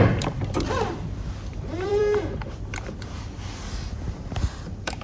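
A clatter with a falling whine at the start, then, about halfway through, an electric motor whines briefly: its pitch rises, holds for a moment and falls away. A few light ticks follow.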